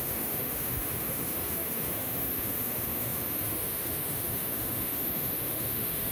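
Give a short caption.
Steady rushing of a rocky mountain creek, water running over and between boulders.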